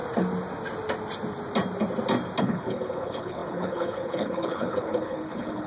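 Scattered light metallic clicks and taps from a screwdriver and pivot screw being worked into the cast-iron Singer treadle pedal, over a faint steady background hum that slowly falls in pitch.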